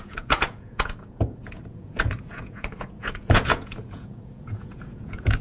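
Irregular sharp clicks and knocks of a T4E TM4 paintball marker rifle's parts being handled as the upper receiver is fitted back onto the lower receiver, the loudest knocks a little past halfway.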